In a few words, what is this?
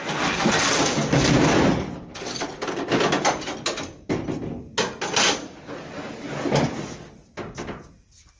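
tailgate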